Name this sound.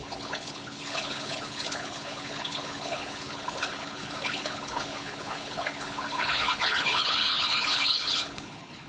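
drain water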